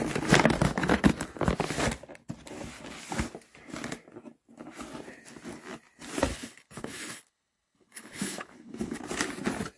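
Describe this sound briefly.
Cardboard mailer box being cut and torn open: a knife tearing through the packing tape and cardboard, with the box flaps rustling as they are pulled.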